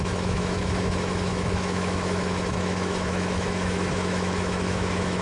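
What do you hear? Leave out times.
Steady, low mechanical hum like an idling engine.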